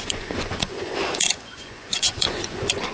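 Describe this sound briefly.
A dog nosing and mouthing at the camera up close: irregular sharp clicks and scuffs, with fur rubbing against the microphone.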